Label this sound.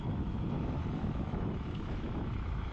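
dirt bike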